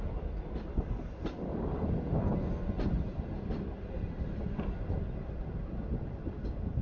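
Green Line Express passenger train running along the track, heard from just outside the coach: a steady low rumble of the wheels on the rails, with sharp clicks and knocks at uneven intervals.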